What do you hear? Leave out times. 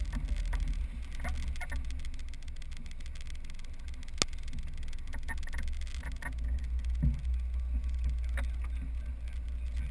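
Steady low rumble of an inflatable rescue boat under way, its outboard running and wind buffeting the bow-mounted camera, with a few knocks of water slapping the hull.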